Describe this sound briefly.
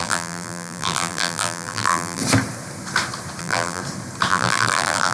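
Computer keyboard typing.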